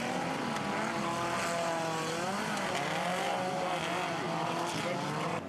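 Several banger racing car engines revving at once, their pitches rising and falling over each other. The sound drops suddenly near the end.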